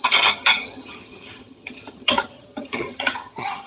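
Wooden spoon stirring dry spices in a stainless steel saucepan, scraping and knocking against the pan in several short strokes as the spices are lightly dry-roasted on a low flame.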